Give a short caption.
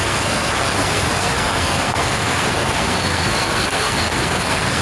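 Outdoor ambience: an insect chirping in short runs of rapid pulses over a steady background hiss.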